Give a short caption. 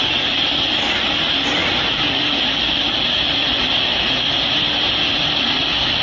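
Blowtorch fitted with a soldering tip, hissing steadily as it heats a twisted wire splice while solder is fed in.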